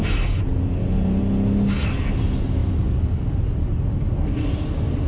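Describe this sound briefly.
BMW 335i's twin-turbo N54 inline-six heard from inside the cabin on a hard drive, its pitch rising and falling several times as it revs up and eases off, over a steady rumble of road and tyre noise.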